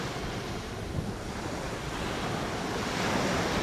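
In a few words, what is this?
sea waves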